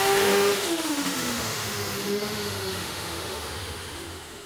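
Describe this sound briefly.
Turbocharged Toyota 2JZ-GTE inline-six in a Scion FR-S race car revving under load on a chassis dyno.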